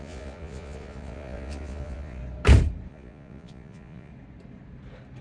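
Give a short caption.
Low rumble of a minivan heard from inside the cabin.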